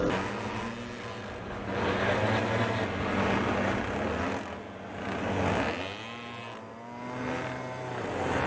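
Several small two-stroke string-trimmer engines on RC racing boats buzzing across the water. Their pitch rises and falls as the boats speed up, pass and turn, swelling in loudness three times.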